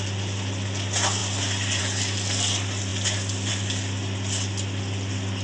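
A slotted spatula stirring and scraping thick sauce and sliced peppers around a metal kadhai, with a few faint scrapes over a steady low hum.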